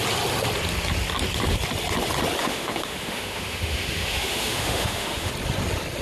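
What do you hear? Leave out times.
Small waves washing in at the water's edge with wind on the microphone, over a wire whisk beating batter in a plastic container, its strokes ticking against the sides.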